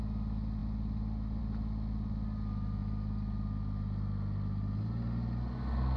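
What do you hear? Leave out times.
Kubota compact tractor's diesel engine running steadily.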